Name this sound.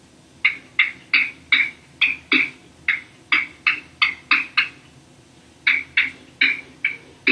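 marker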